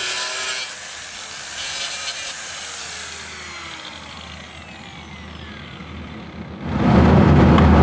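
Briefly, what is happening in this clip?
Angle grinder with a cut-off wheel cutting through a copper tube stub.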